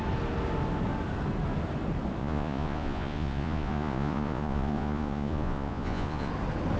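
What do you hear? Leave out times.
Wind buffeting the microphone over a steady outdoor roar.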